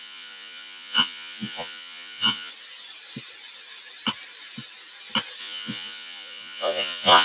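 A series of sharp, irregularly spaced clicks, about a dozen over several seconds, four of them louder than the rest, followed by a short, softer rustle near the end.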